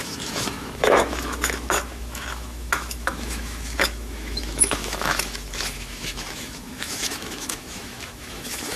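Small clicks and clinks as a solid brass heel bar belt buckle and a leather keeper are handled and fitted onto a belt strap over a work board. A sharp click about once a second for the first five seconds, then quieter fiddling.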